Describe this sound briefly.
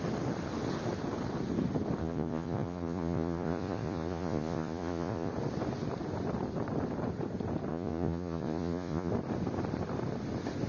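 Strong wind buffeting the microphone over waves washing and breaking against concrete tetrapod breakwater blocks: a steady rushing noise without a break.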